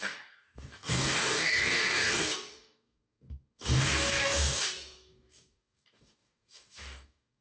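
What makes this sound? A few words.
cordless drill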